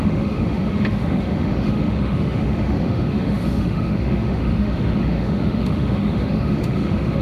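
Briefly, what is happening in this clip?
Steady engine noise inside the cabin of an Airbus A320neo moving along the ground, heard near the wing: a constant low rumble with a faint steady whine, at an even level throughout.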